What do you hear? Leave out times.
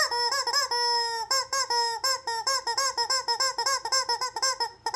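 Rubber chicken squeeze toy squawking as it is squeezed over and over.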